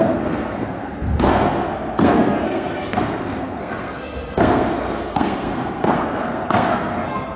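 Padel rally in a large indoor hall: about seven sharp knocks of paddle strikes and ball bounces, each ringing out in the hall's echo, spaced roughly three-quarters of a second to two seconds apart.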